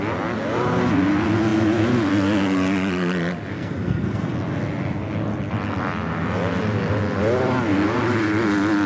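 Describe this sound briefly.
MX2 motocross bikes' engines revving hard on the track, the pitch climbing and dropping again and again as the riders accelerate and back off.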